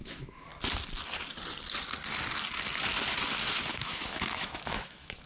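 Clear plastic bag crinkling and paper sheets rustling as a bundle of instruction papers is pulled out and handled. It starts suddenly about half a second in and eases off briefly near the end.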